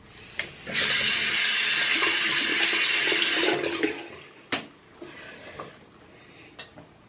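Bathroom sink tap running for about three seconds as a face is rinsed, with a sharp click just before the water starts and another just after it stops.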